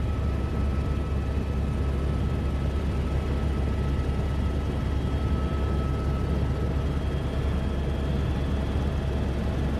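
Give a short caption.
Helibras AS350 B3 Esquilo helicopter in level flight, heard inside the cabin: a loud, steady low rotor drone with a few faint steady whining tones above it.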